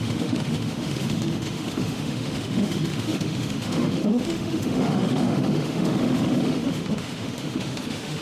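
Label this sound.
rain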